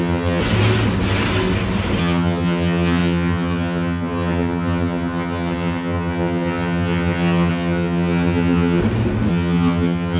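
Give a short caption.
Freight train of flatcars carrying intermodal garbage containers rolling past, its steel wheels on the rails making a steady low rumble.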